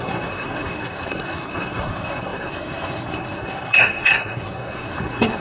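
Pot of chicken stew simmering with a steady low hiss. About three and a half seconds in come two sharp, ringing clinks of a dish or utensil against the enamel pot, then a couple of lighter knocks near the end.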